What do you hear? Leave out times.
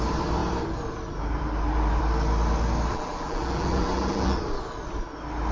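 Detroit Diesel engine of a Freightliner semi-truck, heard inside the cab, pulling away through repeated gear changes on a 13-speed manual transmission.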